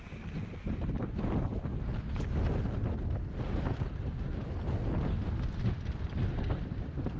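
Wind buffeting the microphone of a helmet-mounted camera on a mountain bike riding fast down a dirt trail, a steady low rumble with frequent small knocks and rattles from the bike over the rough ground.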